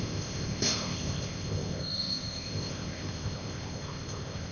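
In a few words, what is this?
ambience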